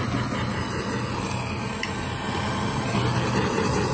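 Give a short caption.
Handheld blowtorch flame running with a steady rushing hiss as it is swept over wet epoxy resin to pop the surface air bubbles.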